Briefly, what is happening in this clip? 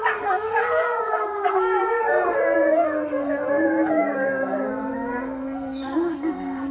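Wolf pack howling in chorus.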